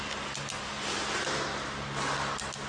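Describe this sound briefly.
Ratchet of a torque wrench being worked on a bolt.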